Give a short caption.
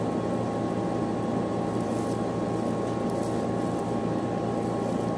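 Steady mechanical hum with several constant tones, with faint rustles and clicks of plastic-gloved hands folding sambusa pastry sheets.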